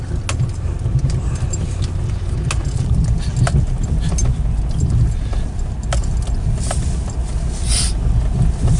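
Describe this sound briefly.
GMC pickup truck driving over a rough ranch track, heard from inside the cab: a steady low road and engine rumble. Scattered light clicks and rattles run through it.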